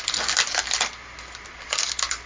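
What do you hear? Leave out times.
Foil wrapper of a baseball card pack crinkling and tearing as it is opened, in bursts of crackly rustling with short pauses between them.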